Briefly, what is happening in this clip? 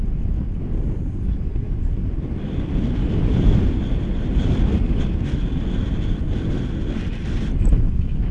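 Wind rushing over an action camera's microphone held out on a pole from a tandem paraglider in flight: a loud, steady low rumble.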